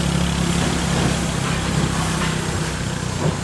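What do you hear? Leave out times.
Small steam locomotive moving off slowly.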